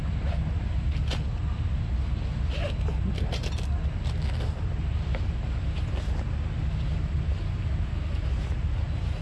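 Wind buffeting the microphone as a steady low rumble, with a few light clicks and knocks between about a half and four and a half seconds in.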